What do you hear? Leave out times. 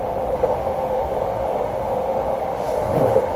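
Steady room background hum with a faint hiss, unchanging throughout, with no distinct clicks or other events standing out.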